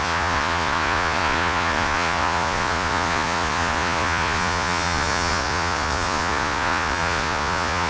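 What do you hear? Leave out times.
Steady roar of motorway traffic.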